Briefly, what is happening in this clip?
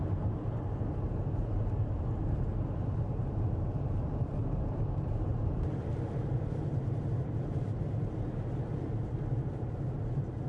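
Steady road and engine noise of a car driving on a snow-covered highway, heard from inside the cabin, with a constant low hum.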